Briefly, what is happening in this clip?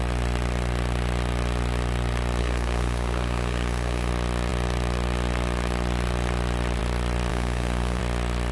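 Steady electrical mains hum with a buzz of many evenly spaced overtones and a light hiss, never changing in level or pitch: the kind of hum picked up on an old video recording with no sound of its own.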